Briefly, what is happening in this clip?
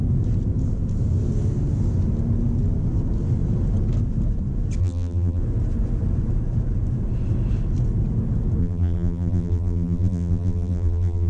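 The cabin of a 2013 Volkswagen Passat 2.0 TDI on the move: the four-cylinder turbodiesel runs under a steady low rumble of road and tyre noise, its engine note shifting a little now and then.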